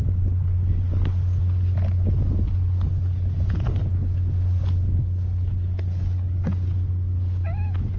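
A steady low rumble runs throughout, with scattered light clicks. About seven and a half seconds in comes one short, wavering cat meow.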